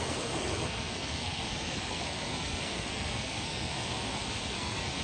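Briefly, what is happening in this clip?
Waterfall's rushing water as a steady, dense roar of noise, broken by two momentary dropouts.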